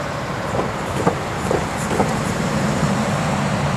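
Diesel engines of a CSX freight train led by EMD SD70AC locomotive #4710, a low steady drone that grows a little louder near the end, with a few faint clicks.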